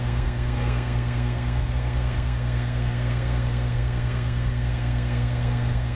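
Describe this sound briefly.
A steady low electrical or motor hum with a faint hiss, unchanging throughout.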